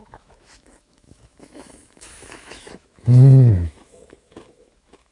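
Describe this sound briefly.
Crunchy fried chicken being bitten and chewed close up, with many small crisp crunches and wet mouth clicks.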